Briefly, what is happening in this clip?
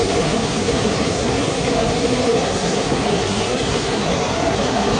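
Waste-tire rubber powder production line running: fine-powder grinding mills and their electric motors give a loud, steady mechanical drone with a steady hum.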